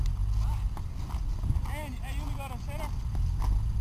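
Outdoor ballfield sound over a heavy low rumble on the microphone: voices calling out briefly around the middle, with scattered clicks and light footsteps.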